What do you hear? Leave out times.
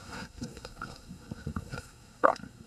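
Underwater camera sloshing and bumping through the water: irregular sharp clicks and knocks with muffled low thumps and water noise.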